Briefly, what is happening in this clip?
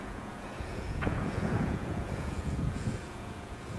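Gunfire and explosions of a street battle: scattered shots over a continuous rumble.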